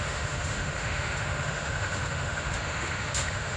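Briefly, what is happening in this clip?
Steady outdoor background noise: a constant low rumble with thin, unchanging high-pitched tones over it and a few faint clicks.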